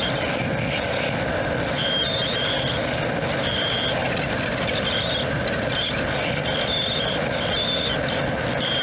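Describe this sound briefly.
Steady rush of air around the cockpit of a Twin Astir (Grob G103) glider in flight.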